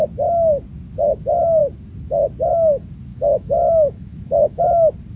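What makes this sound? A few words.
dove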